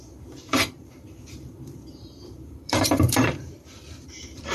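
Kitchen handling sounds on a wooden cutting board as cake slices are wrapped and set down: a short clatter about a second in, a louder cluster of knocks around three seconds in, and another short clatter near the end.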